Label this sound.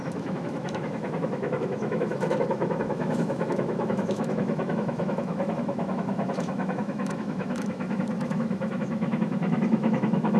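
steam locomotive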